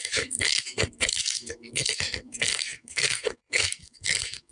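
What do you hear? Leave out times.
Hand-twisted pepper mill grinding black peppercorns.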